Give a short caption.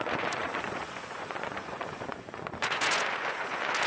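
Wind rushing over the camera microphone during a downhill ski run.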